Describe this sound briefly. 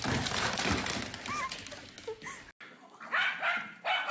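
A dog barking in a series of short barks, with rustling and clicking noises before and after.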